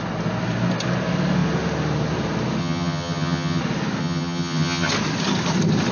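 Off-road vehicle's engine running at low revs, heard from inside the cab. From about five seconds in, a burst of loud knocks and scrapes follows as overhanging branches hit the vehicle.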